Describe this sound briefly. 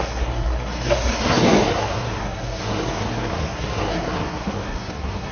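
Small waves lapping and washing up on a sandy shore, with wind buffeting the microphone.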